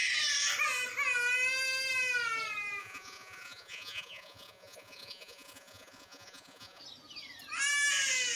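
Baby macaque giving two long, wavering high-pitched cries, the first dying away about three and a half seconds in and the second starting about seven and a half seconds in.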